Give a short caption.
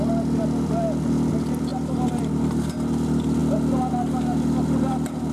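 Portable fire pump's small petrol engine running steadily.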